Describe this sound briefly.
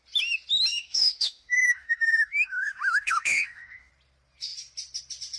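White-rumped shama (murai batu) singing: loud phrases of rich whistles and fast chattering notes, alternating with quieter passages of short falling notes.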